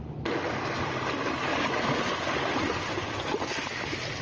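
Small waves washing in over a pebbly, rocky shore, a steady hiss of surf and foam. It starts suddenly about half a second in and cuts off just before the end. Before it, a low rumble of wind on the microphone.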